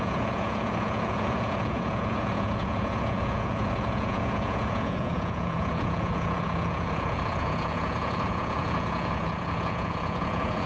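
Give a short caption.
Mack MP7 10.8-litre six-cylinder turbo diesel of a dump truck running steadily.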